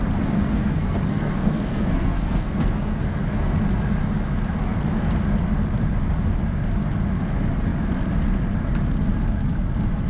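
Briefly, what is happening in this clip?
A motor vehicle engine running steadily, a continuous low hum with a faint steady drone over it, amid street traffic noise.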